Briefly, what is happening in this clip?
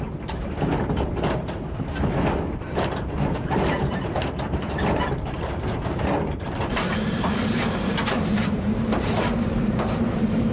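Narrow-gauge steam locomotive running with a train of clay wagons, heard from on board: a steady rushing of steam and running gear over a low hum.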